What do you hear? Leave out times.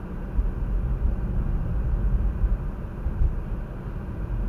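Steady low rumble of a car driving on a snow-covered road, heard from inside the cabin: tyre and engine noise with uneven swells.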